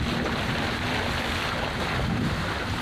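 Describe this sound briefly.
Wind buffeting the microphone over an off-road vehicle driving, its engine running with a faint steady note under the rush of wind and road noise.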